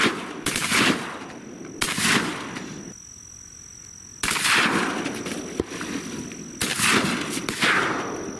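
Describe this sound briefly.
Several shotguns firing at passing teal: a string of sharp shots over the water, about six loud blasts with smaller cracks between them, each trailing off in an echo.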